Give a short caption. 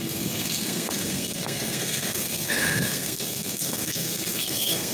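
Footsteps rustling and crunching through dry, dead grass, with scattered light clicks of handling noise.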